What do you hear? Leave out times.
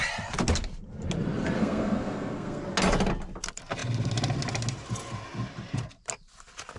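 Knocks, thunks and clicks of things being handled and set down inside a camper van.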